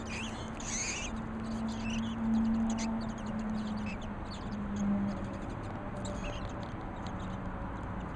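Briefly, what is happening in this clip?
Western scrub jay nestlings begging for food.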